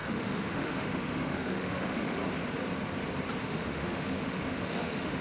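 Okra deep-frying in a large iron kadai of oil over a gas burner: a loud, steady roar and sizzle.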